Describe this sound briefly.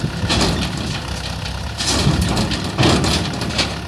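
Yanmar ViO70 mini excavator's diesel engine running as the machine crawls backwards down a tipped truck bed. Irregular sharp knocks and clanks come from its tracks and blade against the truck body.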